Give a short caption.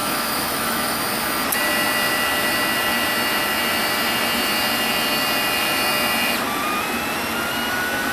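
LulzBot dual-extruder 3D printer running, its stepper motors whining in steady tones over a steady whir as the bed and print head move.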